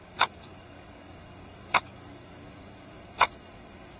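Computer mouse clicking three times, sharp single clicks about a second and a half apart, with near silence between them.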